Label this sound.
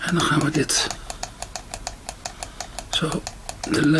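computer clicking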